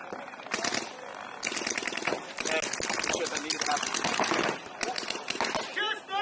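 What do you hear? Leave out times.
Paintball markers firing in rapid volleys, several long runs of fast shots one after another, with players' voices and shouts between the bursts.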